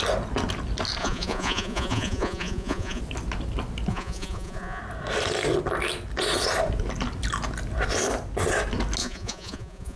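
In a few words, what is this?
chewing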